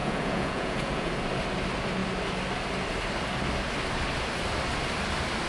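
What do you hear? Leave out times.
Lionel O gauge model trains running on three-rail track: a steady rumble and whir of wheels and motors, with a faint underlying hum.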